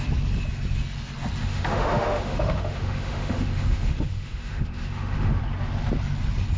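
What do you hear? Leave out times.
Outboard motor running steadily while the boat trolls, with wind buffeting the microphone.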